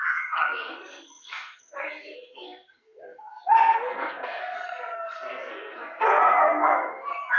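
Dogs barking in shelter kennels in separate bursts, with the loudest bark coming suddenly about three and a half seconds in.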